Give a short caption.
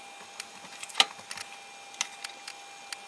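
Small metal lathe running with a steady thin whine while machining aluminium bar stock.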